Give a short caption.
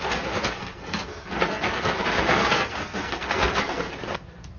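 Fine hardwood bedding pouring from its bag onto a concrete floor in a steady stream.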